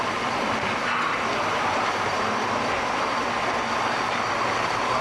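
Beaten egg cooking in a hot non-stick frying pan, a steady hiss with a low rumble of kitchen background beneath.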